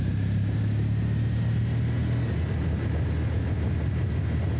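Kawasaki W800's air-cooled parallel-twin engine running while the motorcycle rides at low speed, its note dropping about halfway through. Over the first couple of seconds a faint high 'jee' whine comes from the front brake's Daytona red pads: the normal operating sound of these pads, not a fault.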